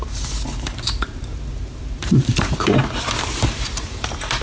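A few faint, scattered clicks and taps from Blu-ray packaging being handled: a cardboard slipcover and plastic cases picked up and set down on a table.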